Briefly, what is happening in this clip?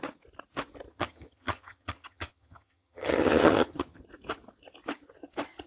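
Close-up mukbang eating sounds: a person chewing crunchy food, with a steady run of small crunches and clicks.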